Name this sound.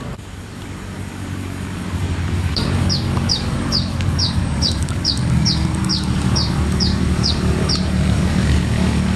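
bird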